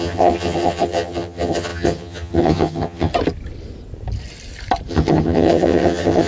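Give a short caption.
Stiff brush scrubbing quickly back and forth inside a dirty metal part: a dense run of scratching, scraping strokes as it works caked dirt loose.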